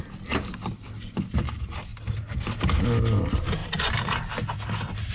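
Wires and plastic dash trim rustling and scraping, with scattered clicks, as a wiring harness is pushed up behind the lower dash panel. A brief low hum comes about three seconds in.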